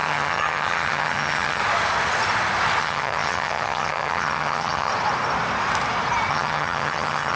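Steady, distant roar of a Boeing 747-400 freighter's four turbofan engines as it climbs out after takeoff, with one sharp click about half a second in.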